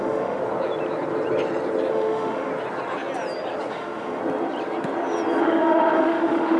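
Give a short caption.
Airplane flying over.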